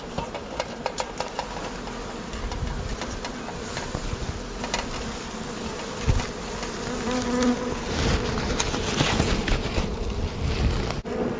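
Honeybee swarm buzzing close to the microphone, a steady hum that grows stronger in the second half, as gloved hands rustle through the leaves and clustered bees on the branch. One brief knock about six seconds in.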